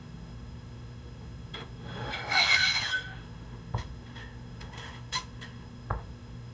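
Sony PS-X800 aluminium turntable platter being handled and fitted onto a test jig's post: a scraping rub lasting about a second, then two light knocks and a few small clicks.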